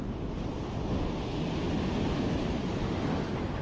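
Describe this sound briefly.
Ocean surf breaking and washing over a rocky shore, with wind buffeting the microphone as a steady low rumble.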